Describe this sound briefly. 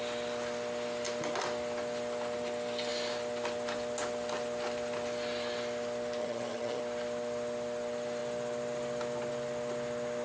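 Steady electrical mains hum, with a few light metal clicks and taps as the steel chuck and T-bolts are handled on the rotary table.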